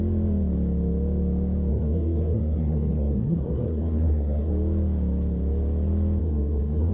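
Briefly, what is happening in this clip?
Polaris RZR side-by-side's engine running at crawling trail speed, its pitch rising and falling as the throttle is worked.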